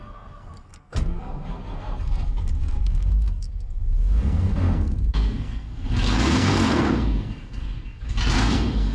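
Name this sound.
car engine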